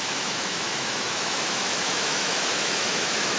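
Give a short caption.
Water rushing over a dam spillway and down a small rocky waterfall below it, running high after recent rains: a steady, even rush of falling water.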